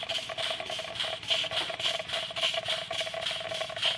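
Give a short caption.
Scale-model Case steam traction engine running under steam.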